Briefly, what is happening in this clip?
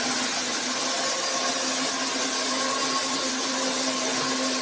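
A few knocks as the sofa is handled.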